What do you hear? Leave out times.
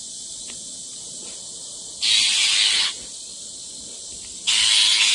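Bull-headed shrike at its nest in a tree, giving a series of harsh, hiss-like rasping calls.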